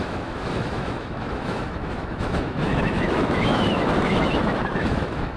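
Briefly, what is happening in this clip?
Wind buffeting the microphone of a moving bicycle rider.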